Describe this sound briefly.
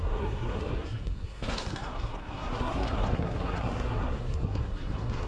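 Wind buffeting the microphone of a camera on a mountain bike at speed, over the rumble of knobbly tyres rolling on dirt and gravel. Short knocks and rattles come through as the bike hits bumps along the trail.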